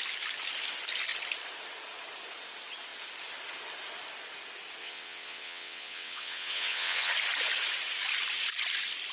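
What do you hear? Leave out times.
Small waves washing onto a pebble beach: a steady hiss of moving water with four louder surges of wash.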